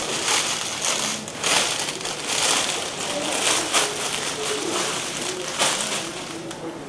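Plastic bags crinkling and rustling as bagged garments are handled: a continuous crackly rustle made of many small crackles.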